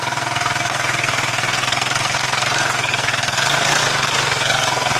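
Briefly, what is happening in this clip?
2003 Suzuki Eiger 400 ATV's single-cylinder four-stroke engine idling.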